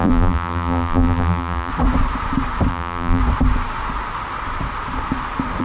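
Muffled underwater noise picked up by a submerged camera: low rumbling with irregular soft knocks and clicks. The knocks thin out over the last couple of seconds.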